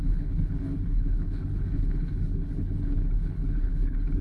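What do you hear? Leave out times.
Truck engine idling steadily with a low rumble.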